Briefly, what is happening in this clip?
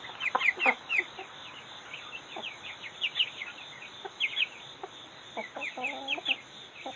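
Chickens clucking, with many short high chirps throughout and a few longer, lower calls now and then.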